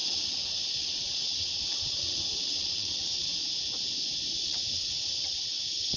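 Steady high-pitched drone of a cicada chorus from the wooded riverbanks, with a low knock near the end.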